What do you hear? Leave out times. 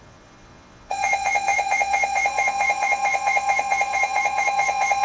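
NOAA weather radio sounding its alert for a severe thunderstorm warning.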